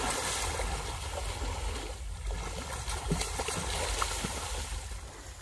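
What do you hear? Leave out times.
Scattered small cracks and clicks of cooked crab shells being picked apart and chewed.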